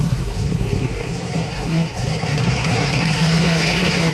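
Ford 2.0-litre SOHC Pinto four-cylinder engine idling steadily, a little louder about three seconds in. The idle is smooth and even, which the owner credits to a newly fitted MSD Streetfire multi-spark ignition module.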